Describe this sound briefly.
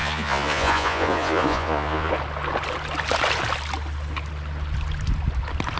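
Shallow stream water trickling and splashing as dogs wade through it, with irregular louder splashes.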